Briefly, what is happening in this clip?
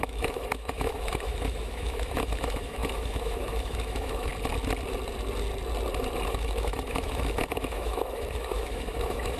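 Mountain bike riding down a rough dirt and stone trail, heard from a handlebar-mounted camera: a steady low rumble of wind and trail vibration with frequent small knocks and rattles as the knobby tyres roll over stones and bumps.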